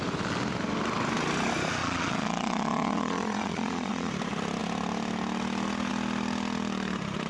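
Classic trials motorcycle engine running. Its note settles about two seconds in and holds steady for several seconds until near the end.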